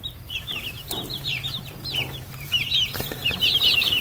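A flock of five-week-old chicks peeping: many short, high cheeps overlapping one another, growing busier in the last second and a half as they crowd in to feed.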